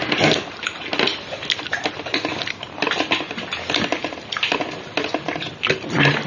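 Eating by hand: irregular soft clicks and smacks from a child chewing and from fingers working rice and curry on a plate.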